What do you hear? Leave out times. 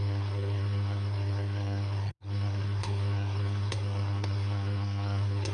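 Steady hum and whoosh of a kitchen fan running, with a few light clicks and knocks of a wooden spatula against the wok as the sauce is stirred.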